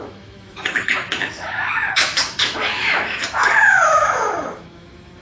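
Congo African grey parrot babbling, a run of clicks and sliding whistles with no clear words, ending in a long falling call of about a second, like a cat's meow.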